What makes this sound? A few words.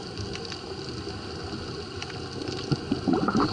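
air bubbles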